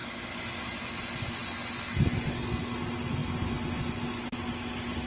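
A steady low machine hum, with a steady tone setting in about one and a half seconds in.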